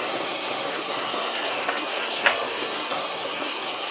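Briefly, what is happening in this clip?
Vacuum cleaner running steadily as its hose and wand are worked over the floor, with a faint steady whine in its noise.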